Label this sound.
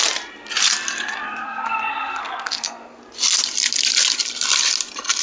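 crunching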